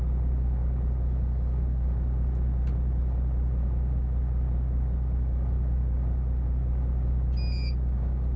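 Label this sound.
ship engine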